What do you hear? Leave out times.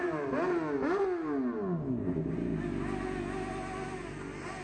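Motorcycle engines revving and accelerating as several bikes ride past.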